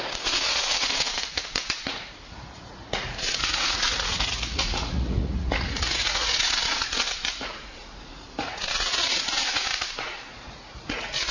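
Firework rockets launching one after another, each starting suddenly and rushing upward with a loud hiss that lasts two to three seconds and fades, with scattered small pops and crackles.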